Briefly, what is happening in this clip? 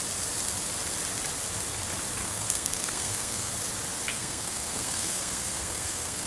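Steady sizzling, frying sound from a toy cooking stove whose pot gives off mist.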